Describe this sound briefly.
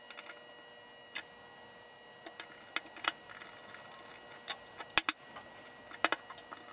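Irregular clinks and clicks of steel hand-plane parts handled and fitted together: the Stanley Bailey No. 4's blade, chip breaker and frog knocking against each other and against the cast iron body.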